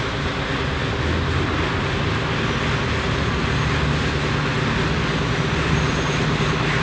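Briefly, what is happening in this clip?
John Deere 6230 tractor's four-cylinder diesel engine running steadily while its front-mounted Wille rotary brush sweeps gravel and dust off the road with a continuous hiss. The sound grows gradually louder as the tractor approaches.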